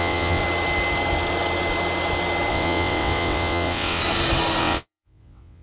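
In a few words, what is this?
table saw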